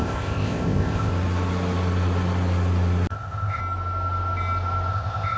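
MBTA commuter rail diesel locomotive approaching, its engine a steady low drone that grows louder, cut off suddenly about three seconds in. After that a steady high-pitched whine runs over a low rumble as another train approaches from the distance.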